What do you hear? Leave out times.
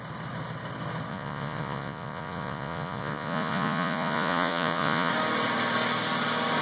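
Single-engine piston tow plane going to takeoff power on an aerotow launch.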